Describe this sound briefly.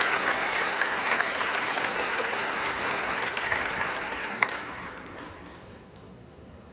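Large audience applauding in an arena.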